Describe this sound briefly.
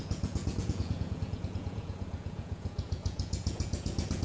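An engine running steadily off-screen with a rapid, even pulse.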